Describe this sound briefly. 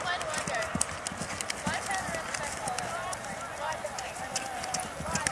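Hoofbeats of a horse running on a grass arena, with people talking in the background.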